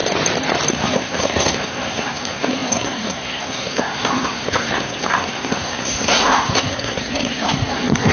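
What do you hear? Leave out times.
Footsteps walking along a path of wooden sleepers and gravel.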